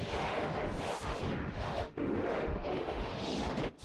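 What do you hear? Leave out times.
Loud, heavily distorted noise from an effects-processed edit.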